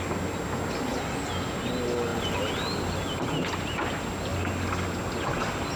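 Birds chirping over a faint low hum from the small boat's motor as it moves through floodwater, with two sharp knocks a little past the middle.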